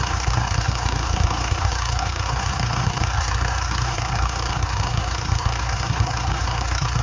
Sound effects > Vehicles
Fiat 600 MOTOR FRONT
Front POV of a engine from a Fiat 600. Recorded with: Sound Devices Mix-Pre 6-II, Sennheiser MKH 416.
engine, front, motor, start, starting